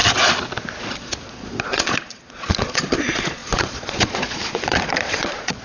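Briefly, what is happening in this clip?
Scissors snipping and clicking as they cut open a cardboard toy box, with irregular sharp clicks and short bursts of crinkling plastic packaging.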